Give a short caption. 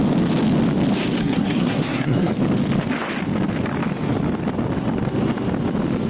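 Triumph Trident 660's inline three-cylinder engine running steadily at highway speed, heavily mixed with wind buffeting on an unshielded microphone.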